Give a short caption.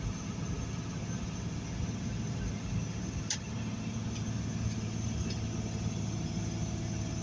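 Fully loaded semi-truck's diesel engine and road noise, heard from inside the cab at highway speed: a steady low drone.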